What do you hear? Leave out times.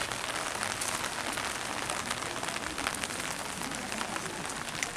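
Steady rain falling, with many small drop hits.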